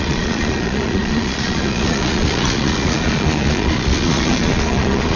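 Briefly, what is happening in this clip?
Freight cars of a Union Pacific manifest train, mostly tank cars and autoracks, rolling past close by, a loud steady rumble with the wheels clicking over the rail joints.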